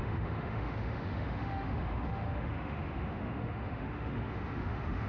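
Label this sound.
traffic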